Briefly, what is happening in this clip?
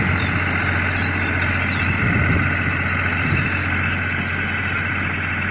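Powertrac 439 Plus diesel tractor engine running steadily under load while driving a rotavator through a field, heard from some distance.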